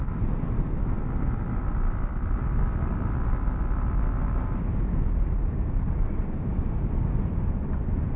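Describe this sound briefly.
Motorcycle being ridden at road speed, heard from a camera on the rider: loud wind rush on the microphone over a steady engine note that shifts in pitch several times.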